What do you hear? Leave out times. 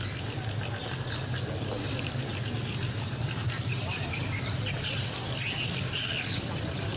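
Many small birds chirping continuously over a low murmur of voices.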